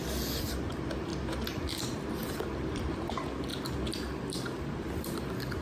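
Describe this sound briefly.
Close-up chewing and mouth sounds of a person eating curry and rice by hand.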